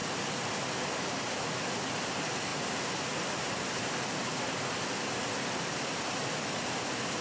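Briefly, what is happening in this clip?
A waterfall pouring down a rock chute into a rocky pool: a loud, steady rush of falling water.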